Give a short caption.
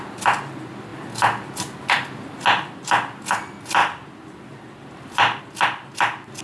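Knife chopping cucumber sticks into small cubes on a wooden cutting board.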